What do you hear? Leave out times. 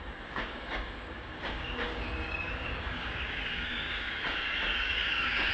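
Double-deck regional passenger train rolling past on the platform track, its wheels clicking over a rail joint in quick pairs, one pair per bogie.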